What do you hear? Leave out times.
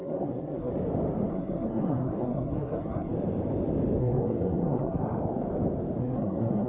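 Whitewater rapid rushing and churning around a kayak, a steady dense wash of moving water.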